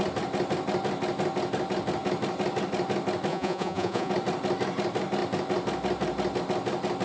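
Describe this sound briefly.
CNY E900 computerised embroidery machine stitching a design: its needle running at a steady, fast rate with the motor humming evenly.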